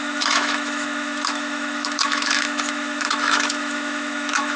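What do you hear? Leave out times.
Screws being fitted with a screwdriver into the metal shield over a TV's main board.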